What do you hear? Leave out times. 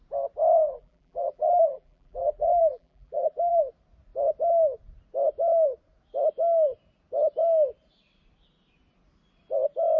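Spotted dove cooing.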